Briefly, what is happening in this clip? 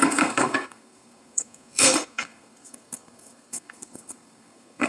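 Flush cutters snipping the soldered component leads off the back of a circuit board: about nine sharp snaps at irregular intervals, with small clatters of the board, leads and tools being handled between them.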